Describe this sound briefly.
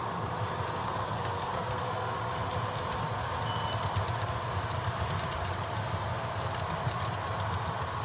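HO scale model freight cars rolling steadily along the track, a continuous running sound with a dense fine clicking from the wheels.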